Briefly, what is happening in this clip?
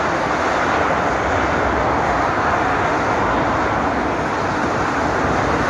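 Dense motorway traffic passing at speed in both directions: a steady, unbroken rush of tyre and engine noise from many cars, vans and lorries.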